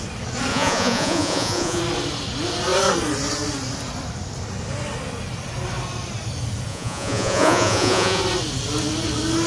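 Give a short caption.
Blade 200QX quadcopter's electric motors and propellers whirring, rising and falling in pitch and loudness several times as the throttle changes.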